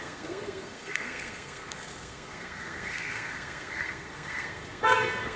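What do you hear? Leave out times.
Street sounds.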